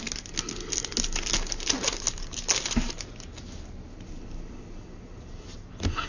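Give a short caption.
A stack of Bowman baseball cards being thumbed through by hand: quick papery slides and flicks as each card is pulled off the stack.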